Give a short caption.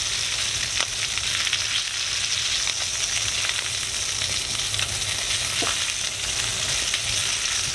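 Chicken pieces frying in oil in a cast-iron skillet: a steady sizzling hiss with a few small pops.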